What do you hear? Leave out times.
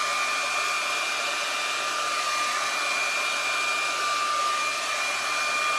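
Handheld hair dryer running steadily, blowing wet acrylic pour paint across a canvas: a rush of air with a steady whine over it, dipping briefly a couple of times as the dryer is moved.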